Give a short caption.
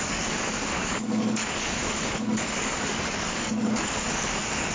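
Compressed air hissing from an air blow gun onto a washed audio mixer's circuit board to drive out the leftover water, over the steady hum of a piston air compressor running.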